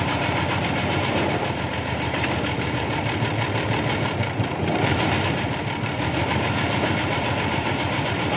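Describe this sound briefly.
Backhoe's diesel engine running steadily, heard from inside the operator's cab, with a fast even firing beat.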